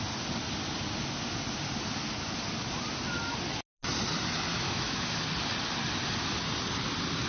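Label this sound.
stream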